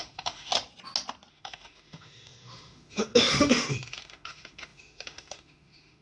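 Plastic clicks and knocks of a plug being fitted and pushed into a switchboard socket, then a louder rasping burst of under a second about three and a half seconds in, followed by a few small clicks.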